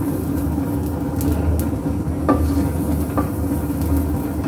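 Cooking oil heating in a hot karai on a gas stove, sizzling faintly over a steady low hum, with a couple of faint ticks about halfway through.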